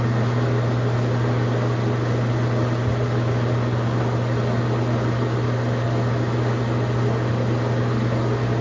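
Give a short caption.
Steady low hum of a fan running in a small bathroom.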